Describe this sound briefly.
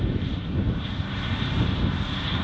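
John Deere tractors with trailed mowers, running steadily as they mow grass, heard from a distance.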